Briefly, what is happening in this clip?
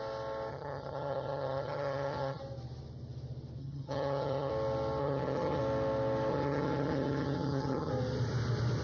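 Steam locomotive whistle blowing two long blasts.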